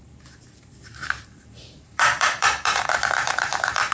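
Hard plastic toy food pieces being handled, quiet at first, then a quick run of sharp clicks and taps as the pieces knock together in the hands.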